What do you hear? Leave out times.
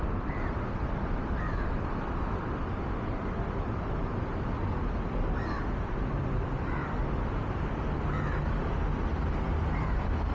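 Steady low rumble of city traffic.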